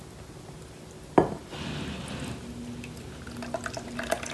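A mixing bowl knocks once against another bowl about one and a half seconds in, then a faint pouring as the bowl of buttermilk and molasses is tipped into the dry ingredients, with a faint steady hum and a few small clicks near the end.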